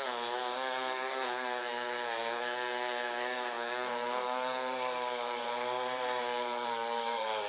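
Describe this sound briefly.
Stihl two-stroke chainsaw running at high throttle while cutting through a large log. The engine note sags and recovers several times as the chain bites.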